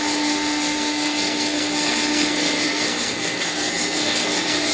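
Motor-driven workshop machine running steadily, a constant hum over an even mechanical noise.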